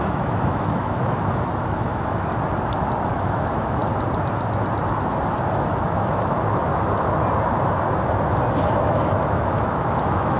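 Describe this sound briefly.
Steady rushing background noise.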